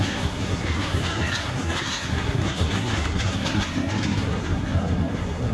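Amusement-park ride running with a steady low rumble and a rattling clatter.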